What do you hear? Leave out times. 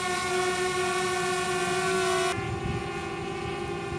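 DJI Mavic Air quadcopter hovering, its propellers making a steady high-pitched whine of several tones over a hiss.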